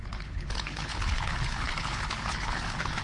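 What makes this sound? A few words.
applause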